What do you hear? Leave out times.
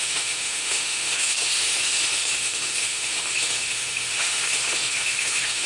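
Steady sizzling of food frying in a hot pan.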